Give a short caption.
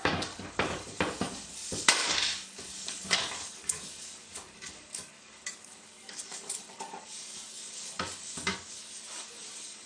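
Manual hydraulic hole punch for cable tray being pumped by hand.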